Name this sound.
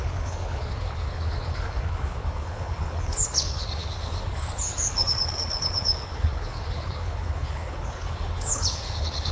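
bird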